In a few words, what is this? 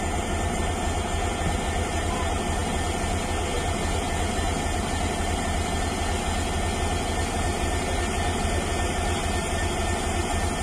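diesel locomotive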